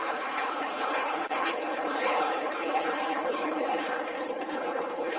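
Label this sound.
engine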